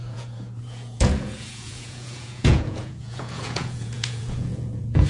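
Knocks and clunks of a snake enclosure's door being handled: three sharp knocks, the loudest midway, with a faint click between, over a steady low hum.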